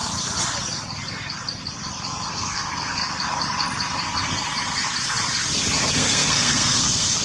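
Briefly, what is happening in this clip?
Forest insect chorus.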